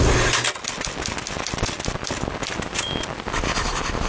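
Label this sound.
crackle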